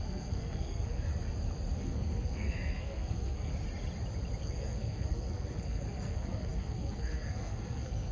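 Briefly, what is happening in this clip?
Tropical forest ambience: a steady high insect drone with scattered short bird chirps and calls, a few of them quick whistled sweeps, over a steady low rumble.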